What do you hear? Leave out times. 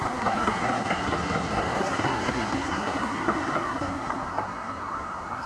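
Melbourne Z-class tram running on ballasted track, its wheel and motor noise growing steadily louder as it approaches and passes close by.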